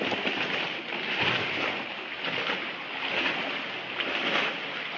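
Kayak paddle strokes dipping and splashing in the water, swelling about once a second over a steady hiss of moving water.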